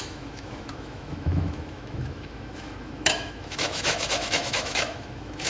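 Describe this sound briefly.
Knife cutting a peeled bottle gourd on a plate: scattered knocks and short scrapes at irregular intervals.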